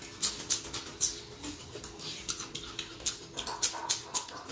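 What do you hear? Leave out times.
Close-up eating sounds: lip-smacking and chewing with many quick wet clicks, and a spoon and chopsticks tapping against a glass bowl.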